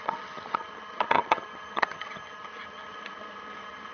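Low steady hum with several thin steady tones from the running ozone generator and analyser, with a few light clicks in the first two seconds.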